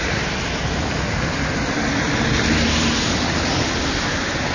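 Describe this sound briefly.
A vehicle passes along a rain-wet city street.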